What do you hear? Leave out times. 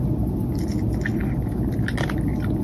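A cat eating dry kibble from a bowl.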